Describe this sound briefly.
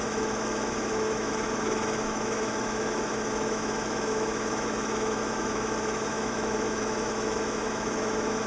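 Steady mechanical hum of a film projector running, unchanging throughout, with no other sounds.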